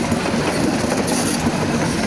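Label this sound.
train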